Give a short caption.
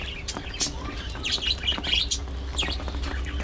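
A small flock of budgerigars chirping and chattering in repeated bursts while feeding on loose seed, mixed with small sharp clicks of seeds being husked.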